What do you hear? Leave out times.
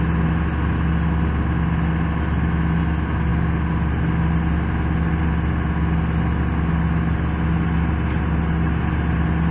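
Diesel engines of an asphalt paver and the dump truck feeding it, running steadily at a constant pitch and level.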